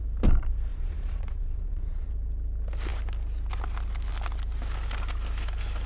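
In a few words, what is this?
car door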